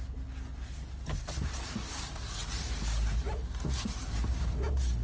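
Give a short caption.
Handling noise from a handheld phone: rubbing and scraping with a few soft knocks, over a low steady rumble inside a vehicle's cab.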